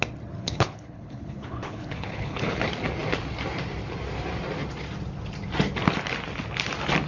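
Plastic wrapping rustling and crinkling as a rolled shag rug is unwrapped and unrolled on the floor, with a few sharp crackles about a second in and again around six to seven seconds in.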